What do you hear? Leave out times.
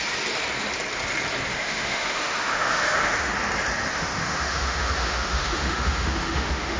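Hornby LNER A4 model locomotive running around the layout with its coaches: a steady rolling whir of the motor and wheels on the rails.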